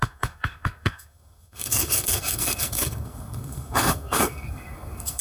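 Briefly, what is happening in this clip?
Food sizzling in a hot pan, a loud hiss that stops and starts again.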